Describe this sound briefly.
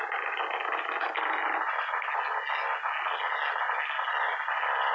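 Hexbug vibrating toy bug running on the floor, a steady buzzing rattle that goes on without a break.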